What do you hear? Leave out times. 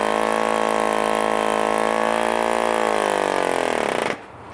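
1947 HP Series I 3.5cc spark-ignition two-stroke model aero engine running flat out with its propeller. Its pitch wavers up and down as the fuel runs low.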